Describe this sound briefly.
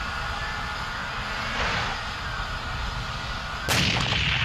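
M1A2 Abrams tank running, a steady rumble with a thin turbine whine.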